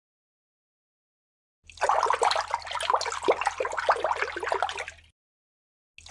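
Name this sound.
water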